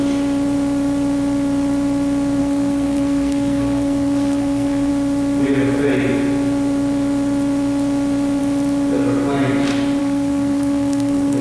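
A steady low hum with fainter higher overtones, and a man's voice speaking faintly a few times.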